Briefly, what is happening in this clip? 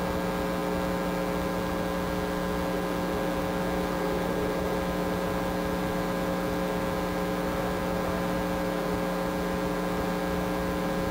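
Steady electrical mains hum made of several fixed pitches stacked together, over a faint even hiss.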